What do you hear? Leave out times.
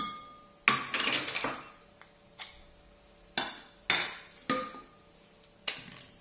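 A metal spoon clinking against a glass mixing bowl, some strikes leaving a short ring.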